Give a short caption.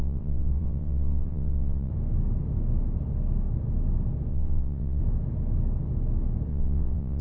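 Mercedes-Benz Actros SLT heavy-haul truck's diesel engine idling, a steady low rumble heard inside the cab.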